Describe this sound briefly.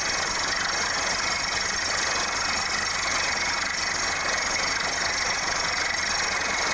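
Crawler-mounted water-well drilling rig running: steady, unbroken engine noise at a constant level.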